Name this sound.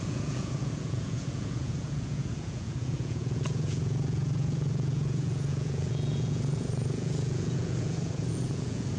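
engine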